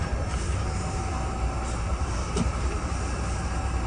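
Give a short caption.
Steady low rumble of a double-decker bus in motion, heard from inside on the upper deck.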